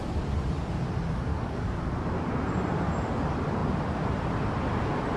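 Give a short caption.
Road traffic: a steady hiss of passing vehicles that slowly grows louder.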